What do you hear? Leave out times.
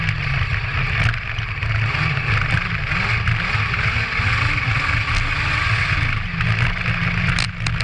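Honda CBR1000 motorcycle inline-four engine of a homemade crosskart buggy running under load, revving up and down as it drives over sand and dirt, with scattered knocks.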